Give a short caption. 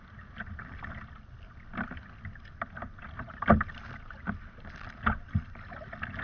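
Choppy waves slapping against a sea kayak's hull, irregular thumps over a steady wash of water.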